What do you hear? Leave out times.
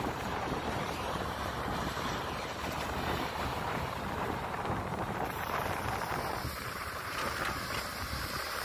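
Diesel engine of a Caterpillar tracked hydraulic excavator running steadily as it digs and loads earth.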